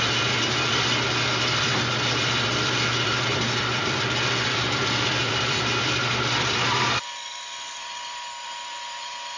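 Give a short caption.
Large bandsaw running and cutting through thick pine boards.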